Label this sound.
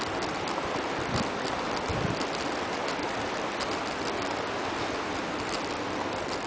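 river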